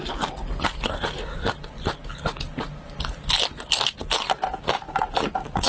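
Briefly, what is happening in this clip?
Raw red chili peppers, dipped in a thick paste, being bitten and chewed close to a clip-on microphone: a dense, continuous run of crisp crunches and wet chewing clicks.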